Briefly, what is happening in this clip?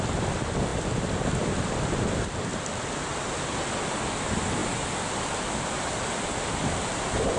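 Floodwater rushing steadily over a low concrete weir, an even roar of noise with no distinct tones.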